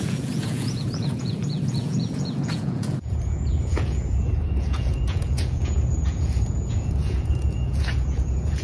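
A songbird chirping in a quick series over a light hiss, then, from about three and a half seconds in, a steady low rumble with sharp crackles as the fire in a small metal can flares up.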